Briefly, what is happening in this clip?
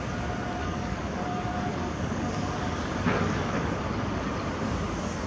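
Odakyu electric train running through the station.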